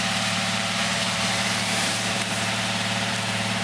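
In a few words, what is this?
inflator fan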